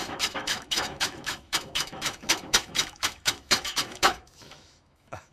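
A large wire balloon whisk beating a bowl of raw eggs, its wires rapidly clicking against the sides and bottom of a 30-quart stainless steel bowl at about six to seven strokes a second. The whisking stops about four seconds in.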